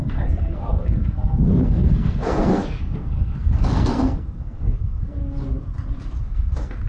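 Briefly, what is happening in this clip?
Indistinct voices over wind rumbling on the microphone.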